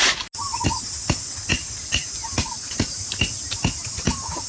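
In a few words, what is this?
digging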